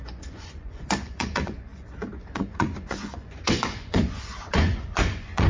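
Plastic trim panel of a Scania truck door card being pressed and tapped by hand to click its clips into place. It gives a quick series of sharp clicks and knocks, which get louder and heavier from about halfway through.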